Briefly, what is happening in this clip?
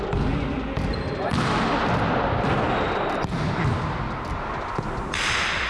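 Volleyballs being served and passed in a gym: repeated sharp slaps of hands and forearms on the ball and thuds of the ball on the wooden floor, ringing in the large hall.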